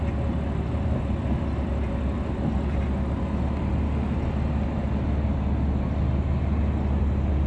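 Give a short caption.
BMW M4 Convertible's three-piece retractable hard top folding open into the boot: a steady low hum from the roof's hydraulic pump and motors, with scattered light clicks.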